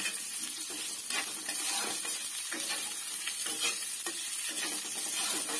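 Sliced potato and onion frying in hot oil, a steady sizzle, while a spatula stirs them and scrapes the pan in repeated strokes.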